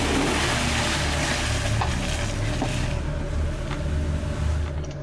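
Off-road vehicle's engine running with a steady low rumble, under a broad hiss that fades out about three seconds in.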